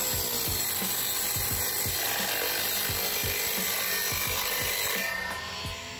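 Homemade circular saw, an 895 DC motor driving a 4-inch blade, cutting through a board with a loud, rough rasp. A little after five seconds in, the cut ends and the sound drops to the motor's steady whine.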